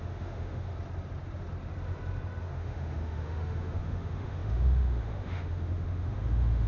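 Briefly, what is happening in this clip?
Audi RS6 C7's twin-turbo V8 with an aftermarket Milltek exhaust, running at low revs with a deep steady rumble as the car rolls out.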